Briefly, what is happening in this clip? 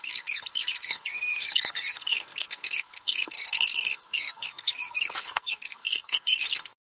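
Fast-forwarded voices, sped up into high, chirpy chatter.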